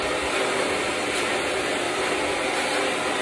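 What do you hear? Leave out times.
BaBylissPRO hair dryer running continuously, a steady rush of air over a steady motor hum.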